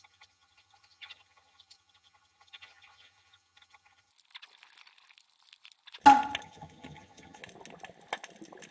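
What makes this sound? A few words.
chime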